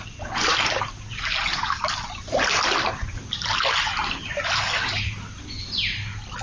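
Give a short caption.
A person wading through floodwater, each stride making a sloshing splash.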